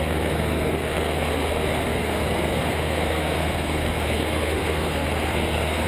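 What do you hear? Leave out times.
Mudry CAP 10 light aerobatic aircraft in flight: a steady drone of its four-cylinder piston engine and propeller under heavy wind rush on the outside-mounted microphone.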